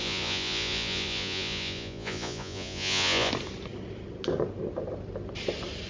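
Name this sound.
pouring seeds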